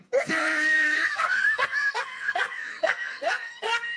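Loud laughter in a run of short, repeated 'ha' bursts, about three a second, starting after a brief silent cut at the very start.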